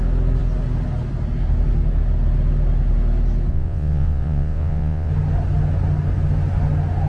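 Steady low hum and rumble of a British Rail Class 769 train running, heard from inside the carriage; the low note shifts to a new steady pitch about three and a half seconds in.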